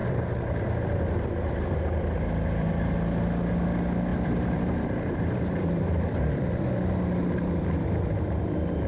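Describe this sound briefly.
BMW R1200GS flat-twin boxer engine running at road speed, with wind noise over the bike.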